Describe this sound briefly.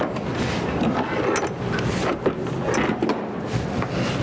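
Whiteboard eraser rubbing across a whiteboard, wiping off marker writing, over a steady low room hum.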